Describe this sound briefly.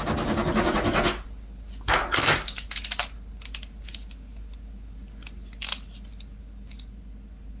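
Ballpoint pen scribbling loops on paper on a clipboard: a steady scratchy rasp in long strokes with short pauses.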